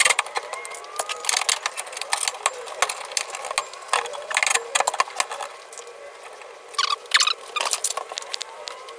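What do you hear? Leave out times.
Clicks, knocks and small rattles of tools, screws and lumber being handled on the cabinets.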